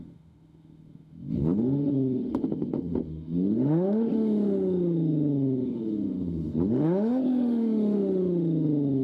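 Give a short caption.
2013 Hyundai Genesis Coupe's 3.8 V6 through an Ark header-back exhaust, revved repeatedly at standstill: about ten blips, each climbing quickly and falling back slowly to idle.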